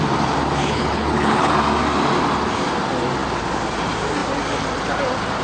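Road traffic noise: a motor vehicle's engine hum that drops away about one and a half seconds in, over a steady wash of traffic sound, with faint talk underneath.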